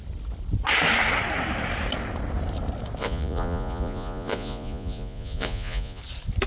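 A sudden loud crash about half a second in, trailing off over about two seconds, then five sharp knocks roughly a second apart over a steady low rumble.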